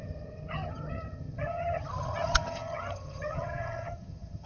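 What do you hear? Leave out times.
A pack of rabbit dogs baying, several voices overlapping in short repeated calls, as they run a jumped rabbit's trail.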